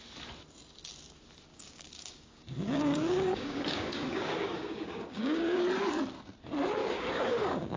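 Scraping and rustling of heavy fabric being handled and marked with chalk along a ruler. From about two and a half seconds in, a voice holds several long notes that rise and fall, louder than the handling.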